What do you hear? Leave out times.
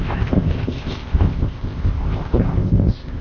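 Wind buffeting the microphone in gusts.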